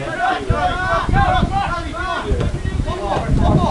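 Several voices talking and calling out, too indistinct to make out as words, with a low rumble and a few thumps underneath.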